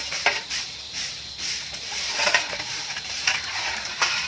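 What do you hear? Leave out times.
Stick broom (a walis tingting of thin coconut-leaf ribs) sweeping dry leaves and dirt across bare ground: an irregular run of short scratchy strokes. A faint steady high tone runs underneath.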